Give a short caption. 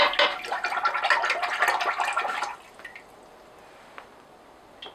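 Red-hot mild-steel spear being quenched in a pot of water: the water sizzles and bubbles.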